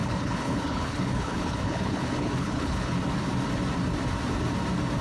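Dometic 15,000 BTU rooftop air conditioner running steadily: an even rush of air over a steady low hum.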